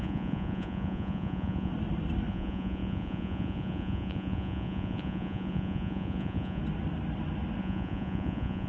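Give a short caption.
Steady cabin noise of a Boeing 737-800 taxiing, its CFM56-7B engines running at low taxi power.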